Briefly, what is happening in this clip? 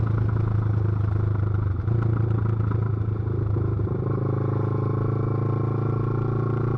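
Kawasaki ER-6f parallel-twin engine running with its silencer removed, loud and open, its pitch falling back and climbing again with gear changes under way.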